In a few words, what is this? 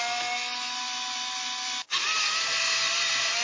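power drill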